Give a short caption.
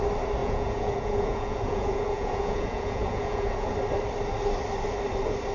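Amtrak passenger train running steadily along the track, heard from inside its rear car: an even running rumble with a steady droning tone over it.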